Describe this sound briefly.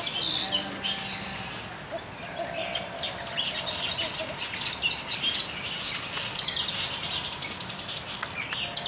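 A flock of village weavers chattering and chirping nonstop, a dense mix of quick notes and rising sweeps, with domestic hens clucking lower down now and then.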